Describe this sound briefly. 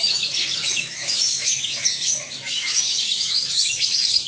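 A flock of caged Fischer's lovebirds chattering: a dense, continuous mass of shrill, high chirps and squeaks, broken now and then by short runs of quick repeated notes.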